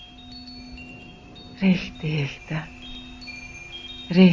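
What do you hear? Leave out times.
Chimes ringing scattered high notes over a steady low drone, while a voice utters short non-word light-language syllables in three brief clusters.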